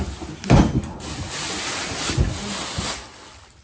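A sharp knock from the ring light stand being handled and adjusted, followed by about two seconds of soft rubbing and rustling as the pole is worked.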